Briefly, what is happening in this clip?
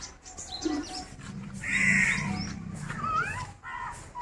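Crows cawing.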